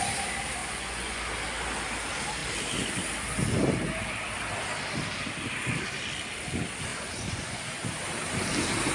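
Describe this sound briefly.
Heavy trucks and motorcycles passing on a wet road.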